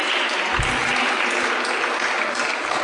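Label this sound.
applause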